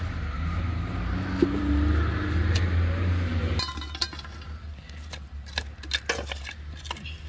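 Metal lid and cast-iron pot clinking as the pot is covered over an open wood fire, with a low rumble underneath. From about halfway, scattered small sharp clicks and knocks as wood is handled around the fire.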